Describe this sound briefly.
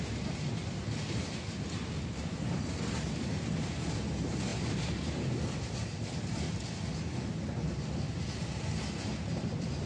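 A 71-605A tram running along the track, heard from inside the passenger car: a steady rumble of wheels and running gear, with a few sharp clacks over the rails.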